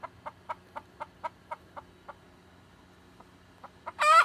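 Chicken alarm clucking: a run of short clucks about four a second that slows and breaks off, then one loud, short squawk near the end, the flock on alert.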